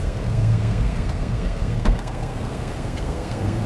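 Low steady rumble of a car running, heard from inside the cabin, with one sharp click about two seconds in.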